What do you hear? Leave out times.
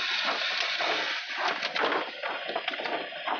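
Automatic car wash heard from inside the car: water spraying and wash brushes scrubbing and slapping on the windshield and body, a dense rushing noise with many irregular knocks and crackles.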